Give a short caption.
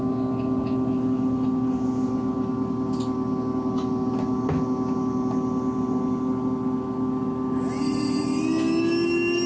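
A steady electric hum made of several held tones, with a few faint clicks.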